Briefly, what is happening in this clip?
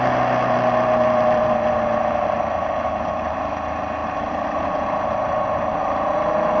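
Formula Vee race car's air-cooled Volkswagen flat-four engine at racing speed, heard close up from onboard. The note climbs under acceleration and drops as the driver lifts and shifts.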